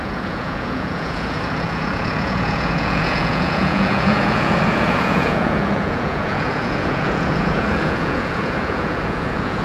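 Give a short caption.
Airbus A380's four jet engines at takeoff thrust during the takeoff roll.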